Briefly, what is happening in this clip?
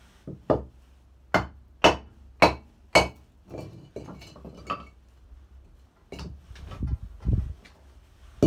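A hammer striking a steel cold chisel set into a concrete block, giving sharp metallic clinks.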